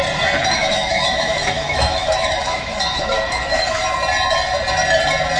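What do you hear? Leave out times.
Many goat bells clanging and ringing together without pause as a herd of goats is driven into a pen.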